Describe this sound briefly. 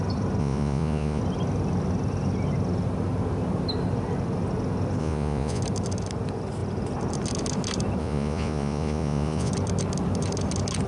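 Outdoor ambience of a steady low hum.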